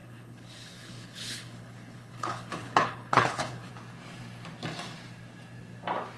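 Handling noises at a tabletop as a Japanese deba knife is put away in its wooden sheath and its box is handled. Several sharp wooden knocks and clatters come about two and a half seconds in, and a few more follow later.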